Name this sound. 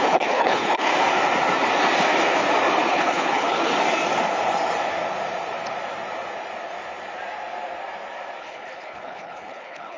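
train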